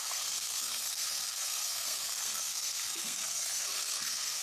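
Fennel seeds, coconut, raisins and almonds sizzling in hot ghee in a steel pot while a silicone spatula stirs them: a steady frying hiss.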